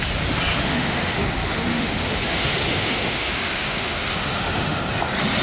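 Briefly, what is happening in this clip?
Small sea waves washing onto a sandy beach, with wind buffeting the microphone.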